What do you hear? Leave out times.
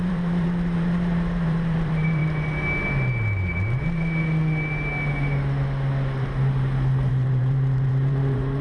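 Supercharged Toyota Celica 2ZZ-GE 1.8-litre four-cylinder engine under hard track driving, heard from inside the cabin, its pitch rising and falling with the revs.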